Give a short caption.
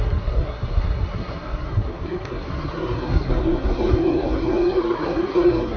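Airbus A330-200's twin GE CF6-80E1 turbofans running at taxi idle as the airliner rolls past.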